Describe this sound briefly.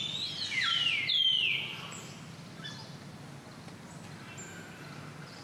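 Bird calls in the forest.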